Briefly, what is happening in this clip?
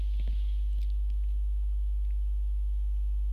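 Steady low electrical mains hum in the recording.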